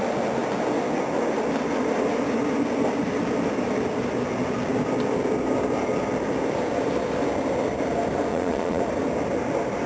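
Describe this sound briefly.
Passenger train running at speed, heard from inside the carriage: a steady running noise of the wheels on the rails.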